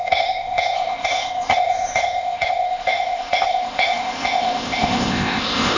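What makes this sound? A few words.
train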